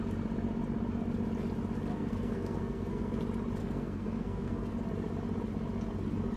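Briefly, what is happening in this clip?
Engines of the fast passenger ferry MV Oceanna VII running with a steady low drone and hum as the boat manoeuvres slowly in to its berth.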